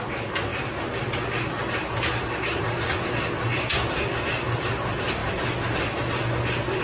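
Steady hiss and low hum of an electric standing fan running, under faint soft brushing of hands stroking gelled skin in massage. One short click sounds about three and a half seconds in.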